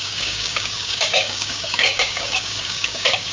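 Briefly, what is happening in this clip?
Fish fillets frying in a nonstick pan: a steady sizzle of hot fat with frequent small crackles and pops.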